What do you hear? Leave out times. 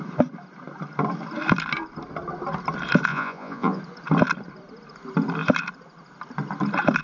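Underwater hammering: irregular sharp knocks, heard through the camera housing over a steady rush of water noise.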